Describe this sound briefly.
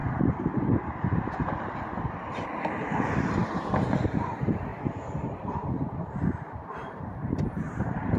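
Outdoor street noise.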